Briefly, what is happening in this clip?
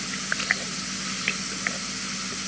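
Steady hiss with a low electrical hum from an outdoor wildlife camera's microphone at night.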